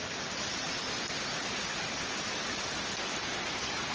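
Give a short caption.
Running water rushing steadily, an unbroken hiss like a stream.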